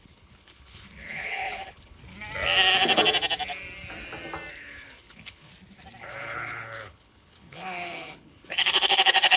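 Zwartbles sheep bleating repeatedly, several quavering calls one after another and sometimes overlapping. The loudest comes about three seconds in, and another loud one starts near the end.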